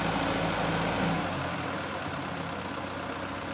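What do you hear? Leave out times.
Branson 4720 compact tractor's diesel engine running steadily while the front loader raises and lowers its bucket.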